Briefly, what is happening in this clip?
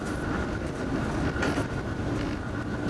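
Diesel railcar running along the track, heard from the driver's cab: a steady engine drone with irregular clicks of the wheels over rail joints.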